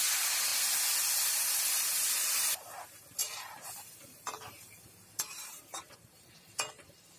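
Hot oil and fried masala sizzling loudly in a kadai as water is poured in. The sizzle cuts off suddenly about two and a half seconds in, and a spatula then scrapes and knocks against the pan about six times as the gravy is stirred.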